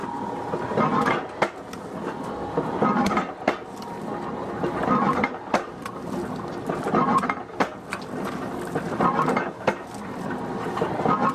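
Machine-driven pestle pounding steamed rice dough in a granite stone mortar, one stroke about every two seconds, with sharp clicks and clatter of the machine between strokes.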